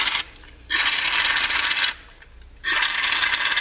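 Aerosol brake cleaner sprayed in short hissing bursts through its straw down a Coleman stove's tube and into a stainless steel bowl, flushing out baked-on gunk and clearing the tube's fine, clogged orifice. One burst stops about half a second in, a second lasts about a second, and a third starts near the end.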